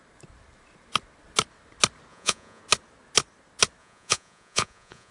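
Hammer striking a hand-held cold chisel nine times, about two blows a second, each a sharp metal-on-metal crack with a short ring. The chisel is being driven into hard, sticky clay around an ammonite nodule.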